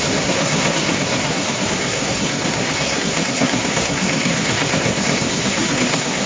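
HighTex GLK700-5030 heavy-duty programmable pattern sewing machine running, its needle stitching through a thick stack of webbing slings as the clamp frame moves the work. The sound is a steady, fast, evenly repeating mechanical chatter.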